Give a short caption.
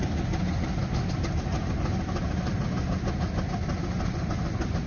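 Old engine running: a dense, continuous mechanical clatter.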